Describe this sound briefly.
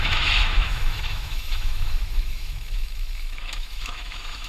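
Mountain bike descending a dirt trail at speed, heard on a bike-mounted camera: wind buffets the microphone with a low rumble, under the tyres and drivetrain rattling and hissing.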